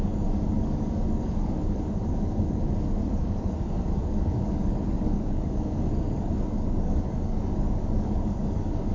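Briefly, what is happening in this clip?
Car driving at a steady pace: a constant drone of engine and tyre-on-road noise.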